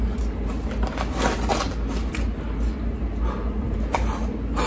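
A person chewing a crispy breaded chicken nugget, with faint, irregular crunches.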